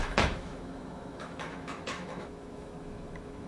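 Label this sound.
knocks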